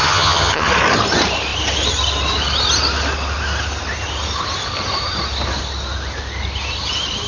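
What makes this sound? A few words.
RC car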